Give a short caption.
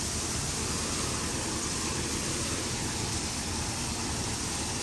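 Tractor-powered, belt-driven threshing machine running steadily while chickpea plants are fed into it, a continuous even noise of the threshing drum over a low steady hum.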